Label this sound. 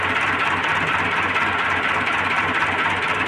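tractor engine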